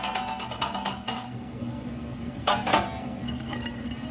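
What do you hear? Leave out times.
Hibachi chef's metal spatulas clacking rapidly against the steel teppanyaki griddle.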